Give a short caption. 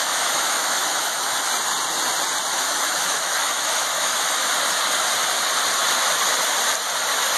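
Small woodland waterfall on a creek.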